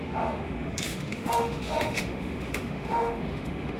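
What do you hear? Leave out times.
Close-up wet chewing and lip smacking while eating braised pork ribs and rice by hand: irregular sharp smacks and squishy mouth sounds.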